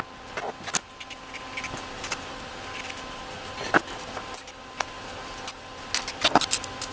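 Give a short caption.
Small clicks and snaps of plastic push-button switch bodies and contact blocks being handled and fitted into a control panel.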